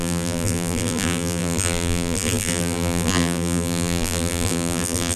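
Small, scattered metallic clicks and ticks of a screwdriver working the screws inside a smart door-lock knob, with the lock's metal parts being handled, over a steady low hum.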